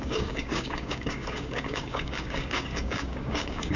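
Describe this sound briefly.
Eating sounds: irregular small clicks and taps of chewing and a spoon working a dish of rice and nakgopsae stew.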